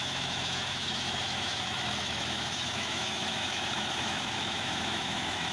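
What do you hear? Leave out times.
New Holland tractor's diesel engine running steadily, together with the tractor-driven Gomadhi mini round baler it tows through loose straw.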